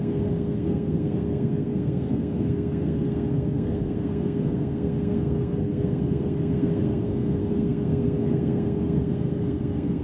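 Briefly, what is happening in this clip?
Airbus A320-232 cabin noise in flight: a steady rush of airflow and the IAE V2500 engines, with a constant hum running through it and no change in level.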